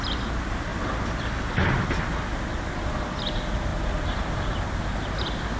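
A steady low background rumble with faint, short bird chirps every second or two, and a single sharp knock about two seconds in.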